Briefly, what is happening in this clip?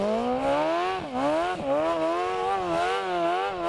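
Kart's 1000cc Honda CBR Fireblade inline-four motorcycle engine revving hard while the kart spins its rear tyres in a smoky burnout.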